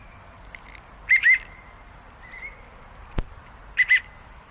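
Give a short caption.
Short two-note whistles, each note rising and falling.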